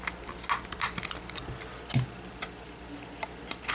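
Irregular small plastic clicks and taps, about ten of them, as LEGO pieces are handled and the pins of a seat frame are pressed into the holes inside a clear plastic gyrosphere shell.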